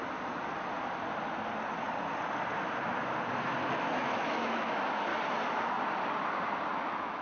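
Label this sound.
jet engine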